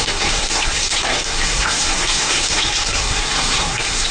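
Breaded potato drumsticks deep-frying in hot oil in a pan: a steady sizzle full of small crackles and pops, with a brief louder crackle near the end.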